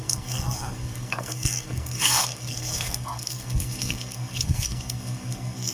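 Rustling and handling noises of packaging being unpacked, with scattered small clicks and one louder rustle about two seconds in, over a steady low hum.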